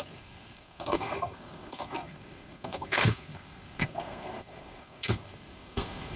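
Computer mouse clicks: a series of short, sharp clicks, roughly one a second, several in quick pairs, as screen sharing is being started.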